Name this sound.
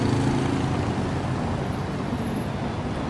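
traffic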